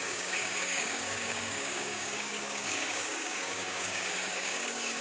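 Thick onion-tomato masala for aloo dum frying down in a nonstick kadai with a steady sizzle as it is stirred, the spice paste near fully cooked.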